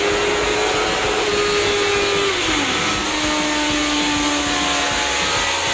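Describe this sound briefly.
Honda CBR650R's inline-four engine revving hard on a roller dyno, its pitch climbing steadily through the rev range during a power run.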